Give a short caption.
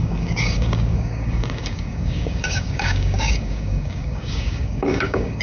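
Spoon and cutlery clinking against plates and bowls in scattered sharp clicks.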